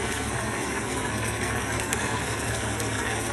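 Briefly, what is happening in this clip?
Chicken pieces frying in hot oil in a skillet, a steady sizzle, with a few light clicks as a fork turns the pieces in the pan.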